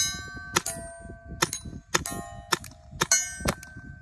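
Byrna TCR CO2-powered less-lethal launcher fired about seven times at an uneven pace, each sharp shot followed by a lingering metallic ring.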